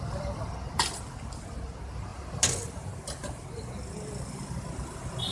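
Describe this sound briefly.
Steady low rumble of street traffic.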